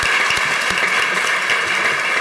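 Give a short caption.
A roomful of people applauding.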